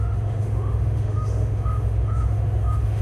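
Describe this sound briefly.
Belgian Shepherd (Groenendael) dog paddling and splashing through shallow creek water.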